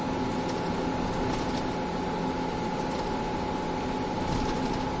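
Car cruising at expressway speed, heard from inside the cabin: steady road and engine noise with a faint, constant hum.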